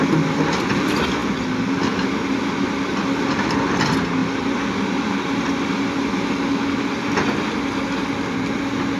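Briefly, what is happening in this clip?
JCB crawler excavator's diesel engine running steadily under load as it digs, with a steady hum and a few short knocks of rock against the bucket.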